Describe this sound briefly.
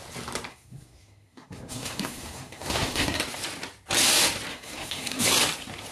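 Sheets of newspaper rustled and crumpled by hand.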